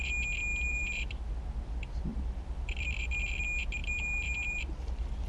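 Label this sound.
multimeter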